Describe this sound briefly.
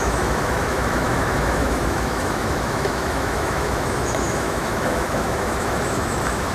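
Steady outdoor background noise with a few faint, short high bird chirps.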